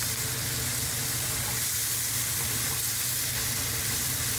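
Ground pork simmering and sizzling in sauce in a wok while diced potatoes are scraped in with a wooden spoon and stirred through, the hiss swelling briefly about two and three seconds in. A steady low hum runs underneath.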